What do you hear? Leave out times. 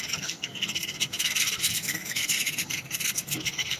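Felt-tip marker scratching on paper in bursts of rapid back-and-forth colouring strokes.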